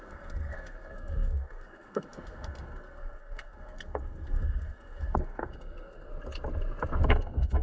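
Underwater sound picked up through a camera housing: a steady low rumble of moving water with scattered clicks and knocks, swelling into louder rushing bursts near the end as the diver moves.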